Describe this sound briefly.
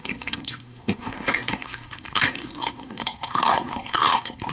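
Close-miked eating sounds of a person biting and chewing galbi-sauce-glazed grilled chicken drumstick meat off the bone: irregular sticky, wet mouth smacks and bites.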